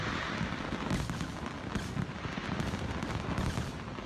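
Large fireworks display: many shells bursting in quick, uneven succession, a continuous barrage of bangs and crackling.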